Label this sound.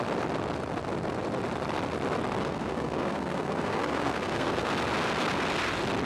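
wind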